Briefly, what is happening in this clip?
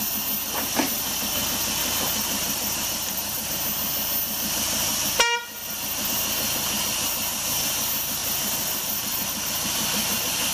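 Engine of a small narrow-gauge diesel-hydraulic locomotive running with a steady throb.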